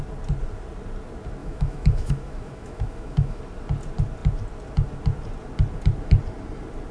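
Stylus tapping and scratching on a tablet screen as letters are hand-written, a series of faint, dull, irregular taps, about two to three a second.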